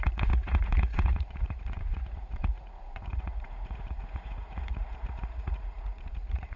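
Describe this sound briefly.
Mountain bike jolting over a rough dirt and gravel forest track, heard from an action camera on the rider: dense, irregular rattling and clattering from tyres and mount over the bumps, over a low wind rumble on the microphone.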